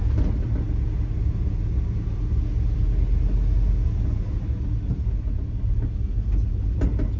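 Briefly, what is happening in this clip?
LS-swapped 1977 Ford F-150 driving on the road, heard from inside the cab: its GM LS V8 and the road make a steady low rumble.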